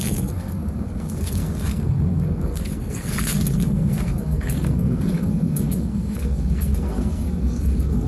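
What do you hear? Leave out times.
Steady low rumble of wind on the microphone, with footsteps on dry dirt and a few short clicks over it.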